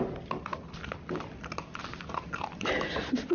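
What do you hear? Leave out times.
Dog chewing and licking a crumbly baked dog-treat donut, many quick crunches and mouth clicks.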